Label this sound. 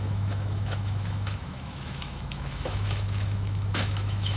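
hum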